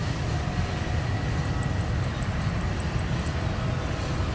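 Twin-engine jet airliner's engines at takeoff thrust during the takeoff roll, heard from a distance as a steady roar that is heaviest in the low end.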